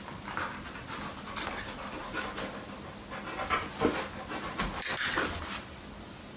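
A poodle panting, with soft scuffs and clicks as it moves. About four and a half seconds in comes a brief loud hiss-like burst, the loudest sound.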